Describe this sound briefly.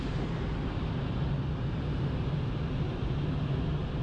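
Steady rush of airflow around a glider's cockpit and canopy in engineless gliding flight.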